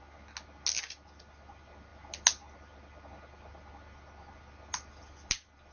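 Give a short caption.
A small plastic skincare bottle being handled: a scattering of short sharp clicks and taps, about eight in all.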